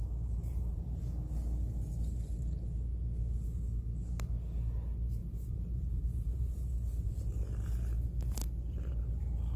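Domestic tabby cat purring steadily in a low, even rumble, with a couple of faint clicks about four and eight seconds in.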